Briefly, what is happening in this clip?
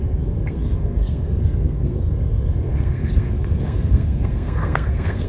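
Outdoor garden ambience.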